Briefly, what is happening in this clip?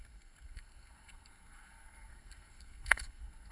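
A cyclocross bike riding fast on a dry dirt singletrack: wind rumbling steadily on the helmet camera's microphone, with the bike rattling and knocking over bumps.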